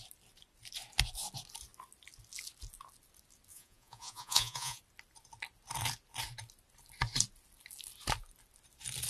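A knife working on a sea bass: irregular crunching and scraping strokes of the blade through scales or bone, some landing with a knock on the cutting board.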